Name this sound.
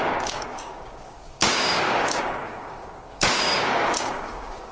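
revolver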